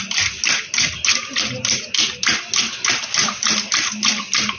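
A whisk beating two eggs in a ceramic bowl, clicking against the bowl with each stroke in a steady, even rhythm of about four to five strokes a second.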